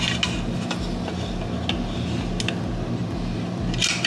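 Light clicks and taps of hard plastic as a video doorbell is handled and fitted into a black plastic holder: a few scattered clicks, then a quick cluster of louder clicks near the end.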